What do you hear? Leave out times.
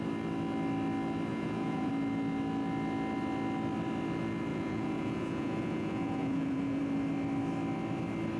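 Boeing 747-400's General Electric CF6-80C2 turbofan engines running at climb thrust, heard inside the cabin beside the wing.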